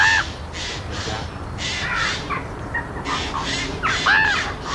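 A crow cawing over and over, harsh calls coming every half-second or so, loudest right at the start and again about four seconds in.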